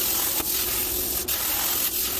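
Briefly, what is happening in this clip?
CNC plasma cutter cutting steel plate: a steady loud hiss from the plasma arc and its air stream, with a steady low tone underneath.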